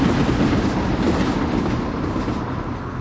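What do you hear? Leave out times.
Diesel locomotives working trains.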